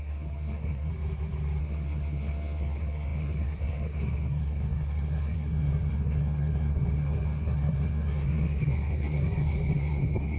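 Funco FD9 sand car's LS V8 engine idling steadily, with no revving.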